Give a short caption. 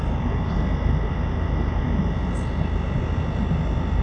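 Steady road and engine noise of a car driving on fresh asphalt, heard from inside the car, with a faint steady whine over it.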